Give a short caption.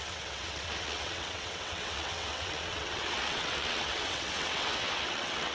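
Pressure washer spray jet hissing as it blasts exposed-aggregate concrete, with a steady low hum underneath.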